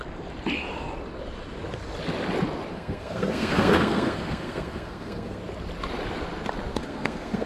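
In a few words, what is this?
wind and waves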